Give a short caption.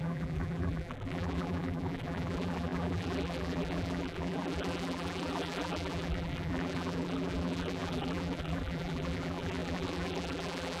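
Aerobatic biplane's engine and propeller heard from an on-board camera, with heavy wind rush on the microphone.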